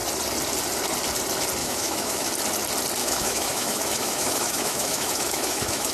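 Chicken curry sizzling and bubbling in an electric cooking pan: a steady hiss with fine crackle.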